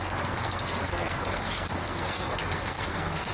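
Steady outdoor background hum and hiss, with a faint low bird call about a second in.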